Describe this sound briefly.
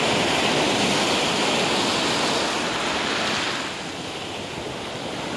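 Surf breaking and washing up a sandy beach.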